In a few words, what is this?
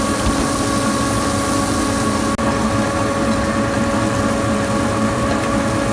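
wok burner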